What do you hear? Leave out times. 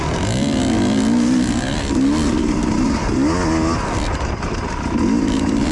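Dirt bike engine revving up and down over and over as the throttle is worked.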